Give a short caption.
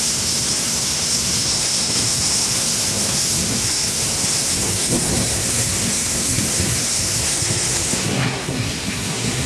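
Waterfall pouring over rock into a river: a loud, steady rush of falling water.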